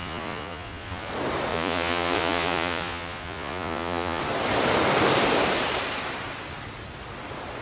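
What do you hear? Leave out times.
Small waves washing onto a beach.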